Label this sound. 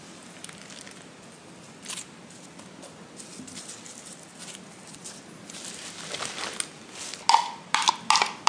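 knife chopping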